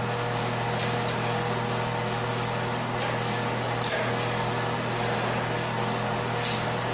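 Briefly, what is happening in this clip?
A steady low hum, with a few faint clicks and creaks from a hand-cranked ring roller slowly bending steel flat bar into a coil of auger flighting.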